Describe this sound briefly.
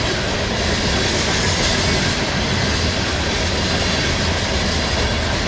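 Freight train cars rolling past close by: a steady, loud rumble of steel wheels on rail.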